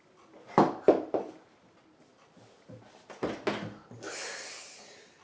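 Small plastic toy figure handled and knocked against a cloth-covered table: three sharp taps about half a second in, two more past the middle, then a soft hiss lasting about a second.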